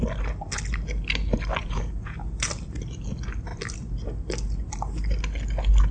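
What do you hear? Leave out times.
Close-miked chewing of creamy spaghetti, with many short, sharp wet mouth clicks and smacks throughout.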